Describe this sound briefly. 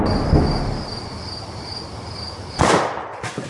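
Two shotgun shots.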